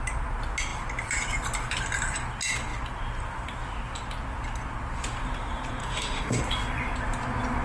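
Scattered faint clinks of a metal teaspoon against a ceramic coffee mug, the sharpest about two and a half seconds in, and a thump about a second and a half before the end.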